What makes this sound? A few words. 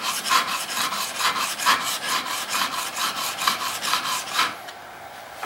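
sharpening stone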